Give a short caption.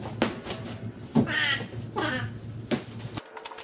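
Clear plastic shipping wrap crinkling and crackling as it is pulled and torn off a kayak, a steady run of sharp crackles.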